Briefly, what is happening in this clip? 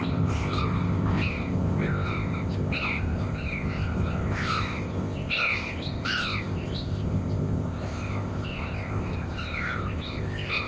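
Crows cawing among many overlapping short bird calls, over a steady low hum of the city.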